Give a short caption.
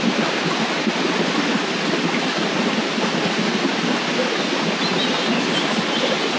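River water flowing in a steady, even rush, with a few faint, brief high-pitched sounds now and then.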